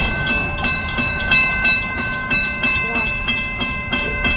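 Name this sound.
crossing bell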